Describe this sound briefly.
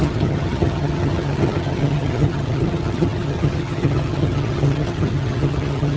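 Heavy rain heard from inside a car's cabin while driving through flooded streets.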